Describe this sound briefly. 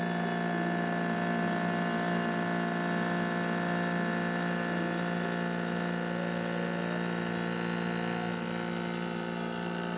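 Pocket NC desktop five-axis CNC mill running as it cuts a chamfer on an aluminium part: a steady spindle whine with several fixed tones.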